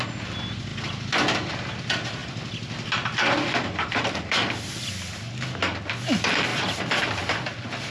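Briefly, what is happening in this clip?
Ribbed steel siding panel being handled and pushed into place against wooden wall framing: repeated knocks, bumps and rattles of the sheet metal flexing and striking the wood.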